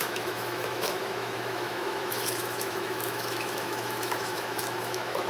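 Chicken broth pouring from a carton into a saucepan of mashed cauliflower: a steady liquid trickle with a few faint clicks.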